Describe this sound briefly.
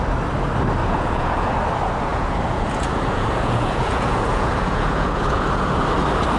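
Road traffic on a city avenue: cars swell past several times over a steady low rumble of road noise.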